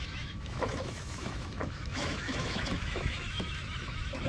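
Wind rumbling on the microphone over water lapping at a kayak's hull, with scattered small clicks and knocks as a fishing rod is pulled from its holder and a fish is hooked.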